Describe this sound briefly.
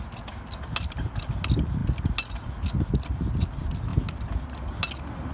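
Steel pipe wrenches working a threaded joint on a BQ double-tube core barrel: a run of metal clicks and clinks as the jaws grip and turn the tube.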